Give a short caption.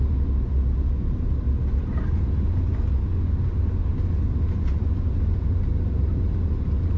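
Steady low rumble of cabin noise inside a Bombardier CRJ-700 regional jet on final approach, from the twin rear-mounted engines and the air rushing past the fuselage. The level holds even throughout.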